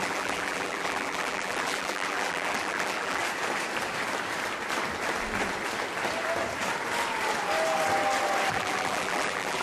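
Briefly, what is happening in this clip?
Audience applauding steadily, a dense even clapping from a full hall.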